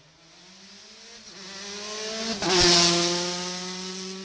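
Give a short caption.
A rally car approaching at speed.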